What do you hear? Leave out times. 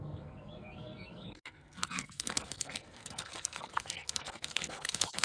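Birds chirping over a low background, with small crunching clicks.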